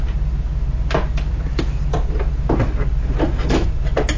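Irregular clicks and knocks, about ten of them, as things are handled and shifted about in a tool cart while soldering irons are fished out, over a steady low hum.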